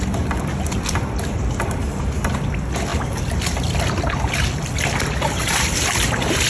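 Steady rushing noise of muddy floodwater flowing across a yard, with a low rumble underneath and scattered faint clicks and ticks.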